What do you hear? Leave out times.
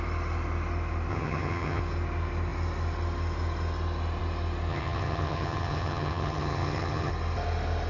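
Diesel engine of a Müller single-drum road roller running steadily close by, a loud low hum.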